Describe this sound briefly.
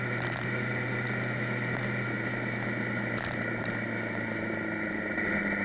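Motorcycle engine running steadily on the road, heard from a camera mounted on the bike. The engine note shifts pitch in steps a few times as the ride goes on, and there are a few short sharp knocks.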